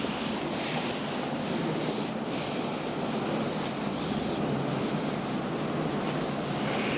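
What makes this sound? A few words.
background noise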